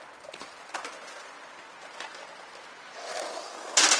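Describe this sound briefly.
Skateboard on concrete.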